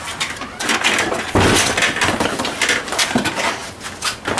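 A scuffle between two people: shuffling and clatter, with a heavy thud about one and a half seconds in as a body goes down, and a sharp knock near the end.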